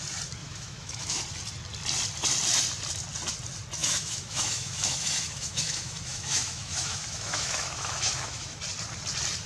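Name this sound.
dry leaves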